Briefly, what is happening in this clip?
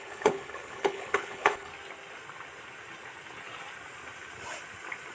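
Spinach pakoras deep-frying in plenty of hot oil: a steady sizzle of bubbling oil, with scattered sharp clicks.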